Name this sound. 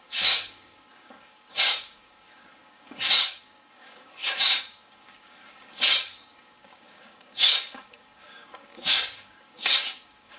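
breathing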